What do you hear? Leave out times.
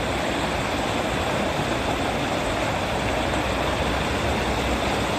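Steady rushing of a creek's flowing water, with a faint thin high tone running underneath.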